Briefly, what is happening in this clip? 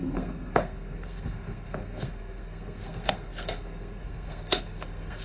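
Cardboard product box being opened by hand: scattered sharp clicks and taps of the flap and packaging being pried and pulled.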